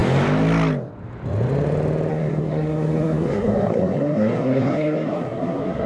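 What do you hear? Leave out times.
Audi S8's 4.0 TFSI twin-turbo V8 accelerating hard, in two runs. In each run the pitch climbs and drops back at every quick upshift of the eight-speed automatic.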